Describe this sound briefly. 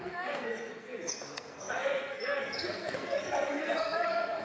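Basketball dribbled and bounced on a wooden sports-hall floor during live play, with players' and spectators' voices calling out throughout, in a large hall.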